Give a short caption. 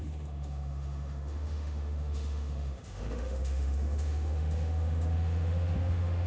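Heavy machinery running: a steady low engine rumble that drops out briefly and resumes several times.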